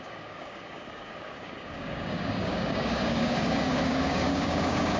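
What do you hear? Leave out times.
Griffon 12000TD passenger hovercraft powering up.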